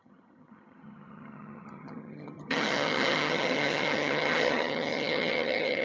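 Jet engines of an OC-135B Open Skies aircraft, four TF33 turbofans. A distant rushing noise grows slowly louder, then about two and a half seconds in it jumps abruptly to a loud, close, steady engine whine with high tones as the aircraft taxis in.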